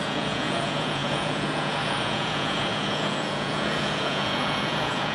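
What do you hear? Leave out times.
Radio-controlled MAN 8x8 hook-lift truck reversing slowly, a steady truck-like drone with a constant low hum and no change in pace.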